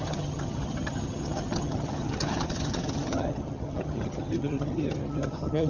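A loaded hand truck rattling and clicking over sidewalk pavement, with steady city street traffic noise. Voices are heard in the second half.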